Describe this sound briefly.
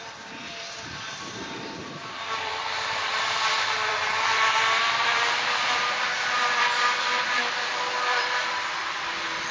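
Claas Jaguar 970 forage harvester and a John Deere tractor running under load while the forager chops grass into the tractor's silage trailer, with steady engine drone and a high whine that rises and falls.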